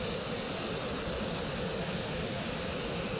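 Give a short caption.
Dustless blasting nozzle jetting a steady stream of compressed air and water at a brick wall with the abrasive shut off, rinsing the blasted surface: a constant loud hiss.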